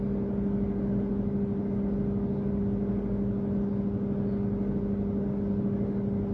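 A steady low hum of two even tones over faint background noise, unchanging throughout.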